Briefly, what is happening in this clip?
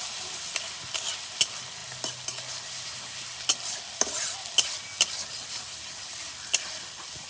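Chopped onion and onion paste frying in hot mustard oil in a kadai.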